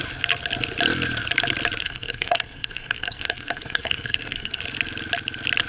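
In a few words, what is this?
rain on camera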